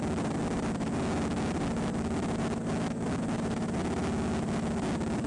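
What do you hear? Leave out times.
Motorcycle engine running along at road speed, heard from on the bike, loud and steady with a slight drift in pitch, mixed with wind rushing over the microphone.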